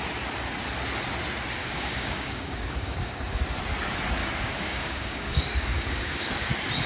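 A small bird calling: a quick run of short, high rising chirps, then several short, high whistled notes, over a steady rush of surf and wind. A few low thumps come about halfway through and again near the end.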